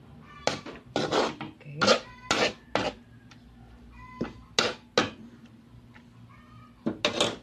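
A spatula scraping and knocking against a wok as cabbage is stir-fried, in a series of sharp strokes in three short flurries. Between them a cat meows faintly a couple of times.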